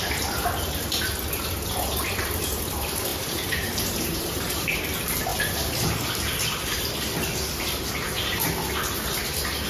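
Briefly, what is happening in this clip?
Water trickling and dripping inside a rock mine tunnel: a steady wash of running water with many irregular, sharp drips falling into it.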